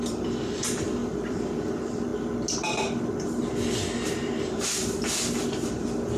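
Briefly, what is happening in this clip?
Dishes and utensils clinking and knocking now and then as they are handled and rummaged through on a kitchen counter, a few separate clinks over a steady low hum.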